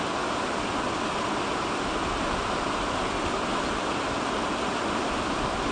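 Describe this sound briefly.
Fast river water rushing steadily over rocks, an even, unbroken roar of whitewater.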